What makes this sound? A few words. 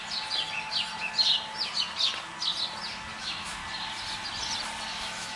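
birds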